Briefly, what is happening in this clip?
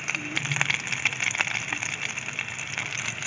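Chicken kebab patties frying in hot oil in a steel pan, a steady sizzle with constant fine crackling.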